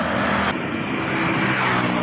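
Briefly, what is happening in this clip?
Roadside traffic noise, steady.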